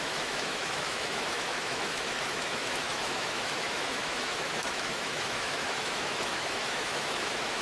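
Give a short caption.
Steady rain falling on a garden pond, an even hiss with a few single drop ticks now and then.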